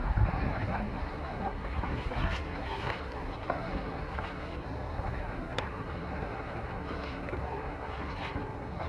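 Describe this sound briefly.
Steady wind noise on the microphone with small waves washing against the rocks, and a few faint clicks.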